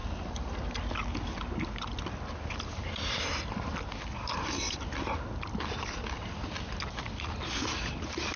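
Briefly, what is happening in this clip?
Several people eating spicy braised seafood and bean sprouts: chewing, slurping and smacking, with scattered sharp clicks of metal chopsticks against bowls and the metal tray.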